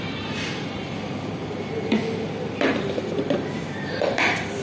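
Several light, sharp clicks and knocks of plastic kitchen containers being handled and set down on the counter while mixing pancake batter, starting about two seconds in, with two close together near the end.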